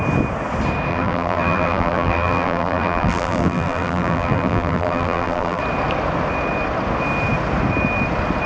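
A bus's reversing alarm beeping in a steady repeating series of high beeps as the bus backs out of its stand, over the continuous rumble of bus engines.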